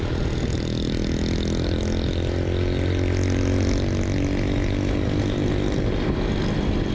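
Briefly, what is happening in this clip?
Small motorbike engine running steadily at cruising speed, heard from aboard the moving bike, its pitch rising and falling a little with the throttle. A steady rush of wind and road noise runs under it.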